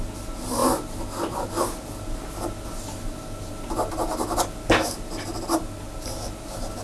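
Graphite pencil drawing light strokes on paper: faint scratchy runs of strokes, one cluster about half a second in and another about three and a half seconds in, with a sharper tick of the pencil a second later.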